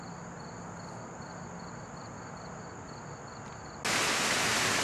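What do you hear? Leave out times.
Loud, steady hiss like white noise.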